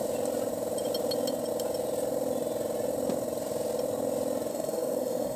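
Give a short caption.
Foton dump truck's diesel engine idling steadily.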